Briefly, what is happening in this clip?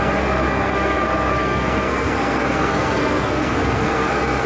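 Case 100 HP tractor's diesel engine running steadily at a constant speed, heard from on board the tractor as it drives through a flooded paddy field.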